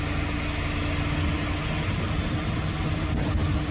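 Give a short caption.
Narrow-gauge Hokusei Line electric train moving slowly, a low rumble under a steady motor hum.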